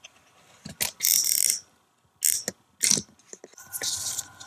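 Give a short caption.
Plastic parts of a Hot Wheels Auto Dealership playset clicking, rattling and scraping as they are worked by hand, with a die-cast car moved over the plastic turntable and elevator. The sounds come in short irregular bursts with pauses between them.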